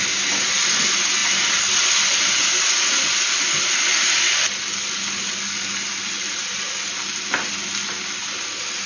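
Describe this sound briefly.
Tomato chunks, onions and garlic sizzling in hot butter in a non-stick kadai while being stirred with a spatula.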